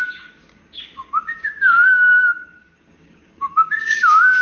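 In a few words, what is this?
cockatiel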